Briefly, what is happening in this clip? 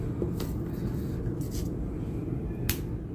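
Small plastic parts of a cut-open Disney MagicBand clicking and tapping as they are handled.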